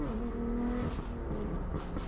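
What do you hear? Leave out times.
BMW M4's twin-turbo straight-six through a straight-pipe exhaust with the valves open, heard from inside the cabin: the revs climb under hard acceleration.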